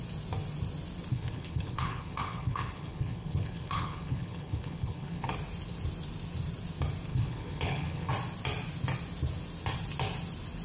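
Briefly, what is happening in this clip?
Cumin seeds in hot oil in a frying pan: a steady low sizzle.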